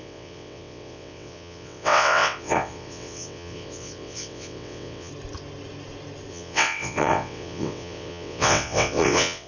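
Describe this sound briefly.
Cookware clattering.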